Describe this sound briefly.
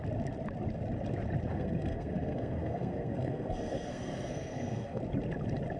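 A scuba diver breathing through a regulator underwater.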